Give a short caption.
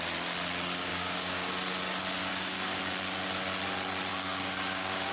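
Diesel engines of a Sonalika 750 and a Mahindra 585 tractor running hard at a steady pitch, hitched together and straining against each other in a tractor tug-of-war.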